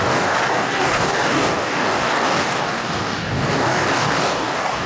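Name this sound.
water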